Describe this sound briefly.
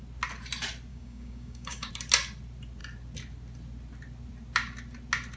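Small plastic and metal clicks and clatters from handling a 2.5-inch SSD and its drive adapter, which is not seating. The clicks come in scattered clusters.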